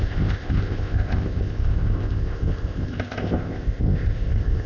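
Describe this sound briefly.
Wind rushing over the microphone of a camera mounted on a descending mountain bike, with the tyres rolling and rattling over a dusty dirt trail. The rumble is steady and dense with small knocks.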